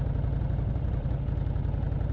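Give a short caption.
Cruiser motorcycle engine idling steadily, picked up by a helmet-mounted action camera.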